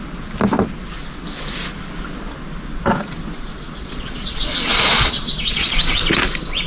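Hands rummaging through a plastic tackle box of soft plastic lures: sharp plastic clicks, two close together a little over half a second in and another near three seconds, then more rattling and knocking in the second half.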